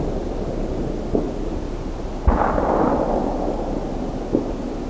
path of seasons, late december meadow, piramida - snow, moonlight
31 December, 21:25